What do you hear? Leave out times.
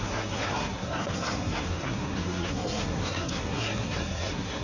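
Entlebucher Mountain Dog panting as it pushes a basketball along a concrete sidewalk, with many short taps and scuffs from the ball and its paws on the concrete.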